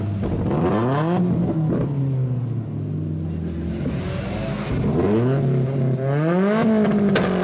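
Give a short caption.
Car engine revved hard again and again.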